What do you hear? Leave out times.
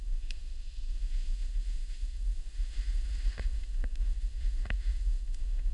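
Wind buffeting an action camera's microphone during a downhill ski run, a loud steady low rumble, with the hiss of skis sliding on snow.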